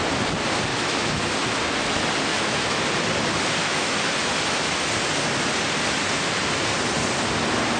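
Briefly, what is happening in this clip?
Hurricane wind and heavy rain making a loud, steady rushing noise, with no let-up.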